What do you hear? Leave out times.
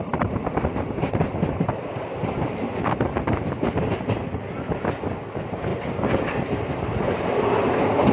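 Train running on the rails, heard from inside the coach at an open window: a steady rumble and clatter of wheels over the track.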